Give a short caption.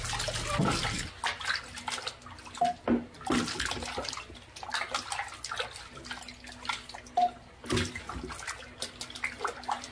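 Tap water pouring steadily into a steel basin while peeled cassava roots are scrubbed and splashed by hand.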